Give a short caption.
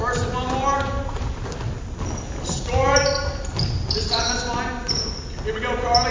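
Basketball bouncing and being passed on a hardwood gym floor, with short high sneaker squeaks as players cut, and indistinct voices echoing in the gym.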